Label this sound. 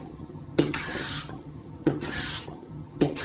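hand plane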